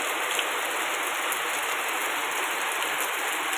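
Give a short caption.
Heavy tropical rain pouring steadily, a dense even hiss.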